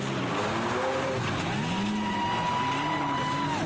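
Several minivan engines revving up and down, with a high-pitched squeal that holds steady for about two seconds in the middle.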